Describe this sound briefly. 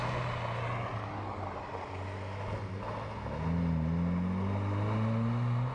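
An off-road 4x4's engine revving hard and easing off again and again as it drives through mud, with a loud rushing noise from the tyres and spray.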